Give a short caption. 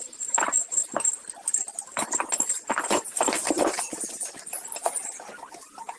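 Steel spokes clinking and tapping against a chromed motorcycle wheel hub and rim as they are fitted by hand.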